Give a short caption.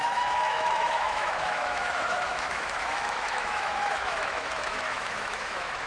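Large arena audience applauding, with some cheering voices over the clapping.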